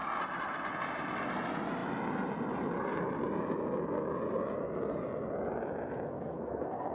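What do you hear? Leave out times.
Military jet passing low overhead.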